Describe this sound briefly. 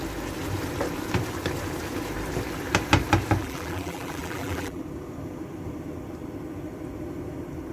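Coconut-milk fish curry bubbling in a non-stick frying pan.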